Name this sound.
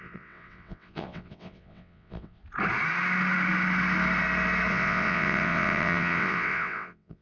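chainsaw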